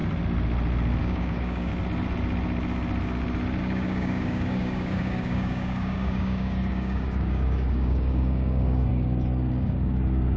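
PSA 1.6 16-valve four-cylinder engine, fitted with individual throttle bodies and run by a Megasquirt plug-and-play ECU, idling steadily at an even pitch.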